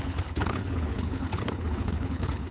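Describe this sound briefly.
Motorcycle engine running loudly at a steady idle, with an uneven clattering beat.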